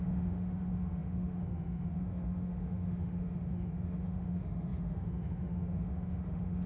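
Steady cabin noise inside an Airbus A380 on final approach with flaps extended: a constant low hum and rumble of the engines and the airflow over the fuselage.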